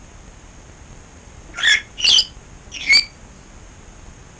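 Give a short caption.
African grey parrot giving about fourteen short, sharp whistling squawks at irregular intervals, some in quick pairs.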